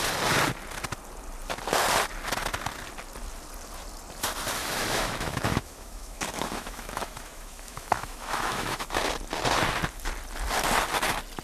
sonopoetic path, Maribor, Slovenia - just walk
snow, steps, stream
21 February, 20:44